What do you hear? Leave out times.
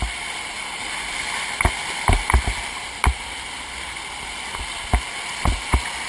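Whitewater rapids rushing steadily around a kayak, heard from a camera on its bow, with frequent irregular thuds and knocks as splashing water strikes the bow and the camera.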